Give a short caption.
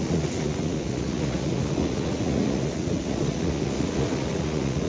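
Moving walkway running under a crowd of passengers: a steady low rumble without a break.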